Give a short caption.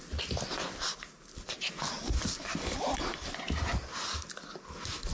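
Boston terrier playing with a plush toy: quick taps and thumps from its paws and the scuffle, mixed with short dog sounds.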